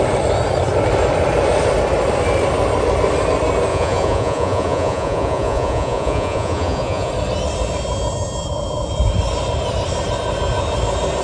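Radio-controlled scale wheel loader running as it pushes snow and drives: a steady mechanical hum with a thin whine that shifts in pitch as the motors work.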